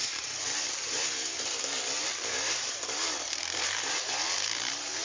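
Dirt bike engines revving up and down over and over, their pitch rising and falling, as the bikes climb over a rocky section of a motocross track.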